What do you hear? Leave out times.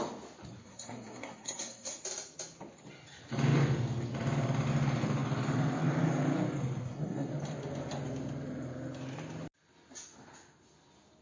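Scattered knocks, clicks and rattles of hands working the copper pipes and wiring behind a split AC indoor unit.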